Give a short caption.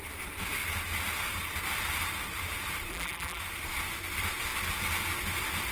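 Wind buffeting the board-mounted microphone over a street luge's wheels rolling on asphalt at speed.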